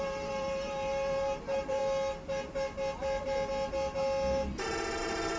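Pakistani bus pressure horn (air horn) sounding a loud multi-tone chord: one long blast, then a quick run of short toots about three a second. Near the end, a burst of hiss as it switches to a lower-pitched horn chord.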